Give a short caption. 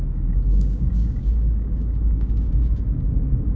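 Steady low rumble of a car driving along a road, with road and engine noise carrying on without a break.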